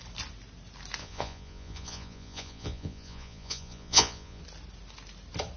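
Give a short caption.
Clear slime mixed with hard coloured flake bits being pressed and kneaded by hand.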